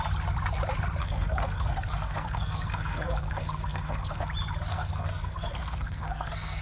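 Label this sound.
stream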